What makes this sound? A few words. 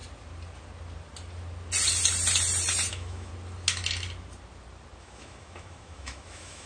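spray can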